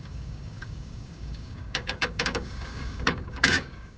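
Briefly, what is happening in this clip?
Bolts being tightened on an RV slide-out's replacement gear pack.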